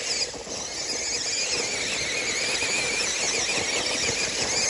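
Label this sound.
RC car motor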